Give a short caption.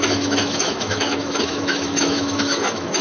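Urad and chana dal frying in hot oil in a pan, crackling, over a steady hum.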